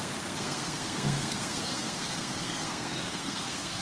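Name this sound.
birds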